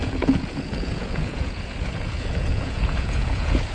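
Mountain bike riding down a dirt trail: a steady low rumble from the tyres and wind on the handlebar camera's microphone, with scattered clicks and rattles from the bike over the rough ground.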